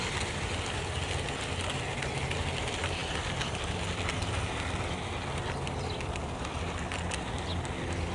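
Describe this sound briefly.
Small electric model train running along its track: a steady motor hum and wheel rumble with scattered faint clicks.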